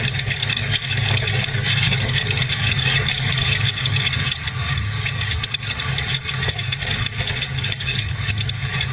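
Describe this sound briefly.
Off-road race truck's engine running hard under load at speed, heard from inside the cab, with the body and chassis rattling over the dirt.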